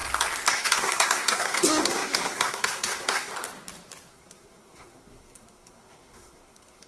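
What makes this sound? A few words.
applause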